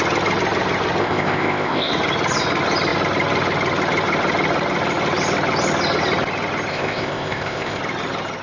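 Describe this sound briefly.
Tractor engine sound running steadily.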